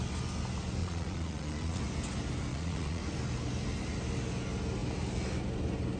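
A motor running steadily at a constant low pitch, with an even hiss over it.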